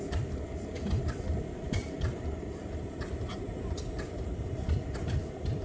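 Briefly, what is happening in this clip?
Vintage stationary engines running, a continuous mechanical clatter with irregular clicks and knocks.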